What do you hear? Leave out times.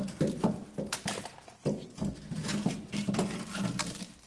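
A rusted exhaust pipe and its loose tie wire rattling and clanking as they are worked off a rubber exhaust hanger.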